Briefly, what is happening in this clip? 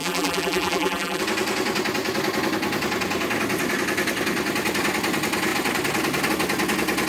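Tractor diesel engine running steadily close by, a rapid, even chatter of firing pulses, as it drives the hydraulics that tip the trolley.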